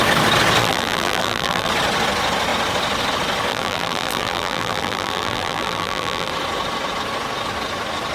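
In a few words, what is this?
truck engine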